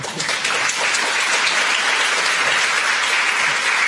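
Audience applauding, building up over the first second and then holding steady.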